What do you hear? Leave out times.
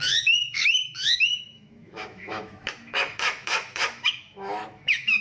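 Crystal-eye Javan myna (jalak kebo) calling loudly.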